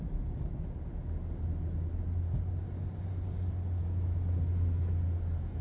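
Sonny's tunnel car wash equipment working over the car, heard from inside the cabin: a steady low rumble under a hiss of spray, the rumble strongest from about one and a half seconds in until near the end.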